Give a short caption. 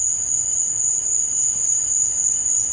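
Crickets trilling at night in a continuous, steadily pulsing high chorus.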